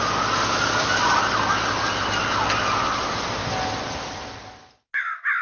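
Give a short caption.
An emergency-vehicle siren wailing.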